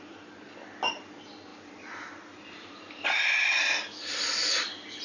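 A man breathing out hard twice through his mouth, two loud breathy rushes about half a second apart, the first the louder. A faint click comes about a second before them.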